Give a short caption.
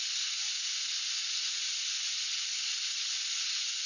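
Pressure cooker's weight valve venting steam.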